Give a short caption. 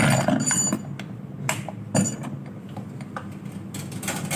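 Squier bass guitar strings and tuning machines being handled and turned: a long run of irregular clicks, taps and rattles.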